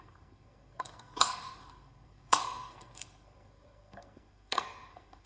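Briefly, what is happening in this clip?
Plastic and metal parts of a manual meat grinder being fitted together by hand: irregular clicks, knocks and rattles.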